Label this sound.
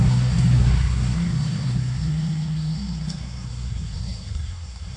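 insects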